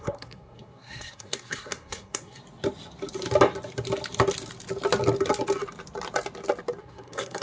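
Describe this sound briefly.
Hard plastic surprise-ball capsules handled by hand: scattered sharp clicks and knocks of the plastic shells, with stretches of crinkling as the plastic shrink-wrap is torn off and a capsule is pulled open into halves.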